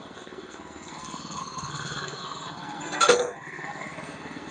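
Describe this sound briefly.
Portable band sawmill's gas engine idling steadily.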